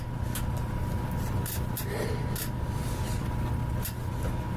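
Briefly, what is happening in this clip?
Hands and sleeves rubbing and brushing, with several sharp slaps and claps of the hands, as a person signs in American Sign Language, over a steady electrical hum and hiss from the microphone.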